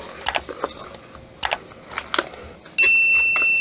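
Cardboard box and packaging being handled: a few sharp rustles and clicks. About three seconds in comes a bright bell-like notification chime, a single high ringing tone that slowly fades.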